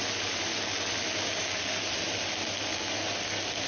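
Crayfish in a wok simmering in freshly added beer, a steady sizzling and bubbling hiss with a low hum underneath.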